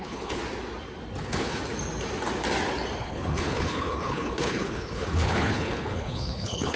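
Squash rally: the ball cracking off the rackets and the court walls about once a second, with short squeaks of court shoes on the wooden floor between the hits.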